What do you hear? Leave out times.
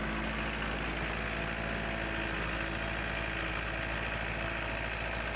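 An engine running steadily at an even speed.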